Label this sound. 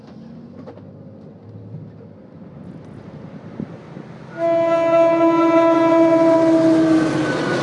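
train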